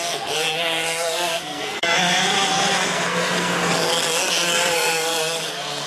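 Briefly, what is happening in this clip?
Racing kart engines running at speed on a circuit, their pitch rising and falling with the throttle through the corners.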